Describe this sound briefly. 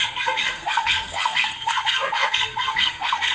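Domestic fowl calling.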